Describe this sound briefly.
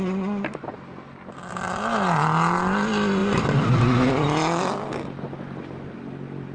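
A motor vehicle engine revving hard, its pitch climbing and dropping again and again.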